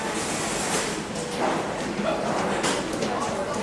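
Indistinct voices of people chattering over steady background noise, with a couple of sharp clicks partway through.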